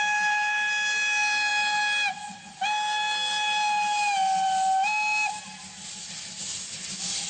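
Steam locomotive whistle blowing in two long blasts, split by a short break about two seconds in. The second blast sags briefly in pitch before cutting off about five and a half seconds in. Escaping steam hisses throughout, and a faint whistle tone comes back near the end.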